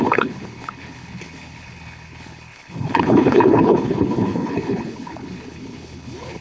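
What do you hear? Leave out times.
A diver breathing through a hookah-system regulator underwater.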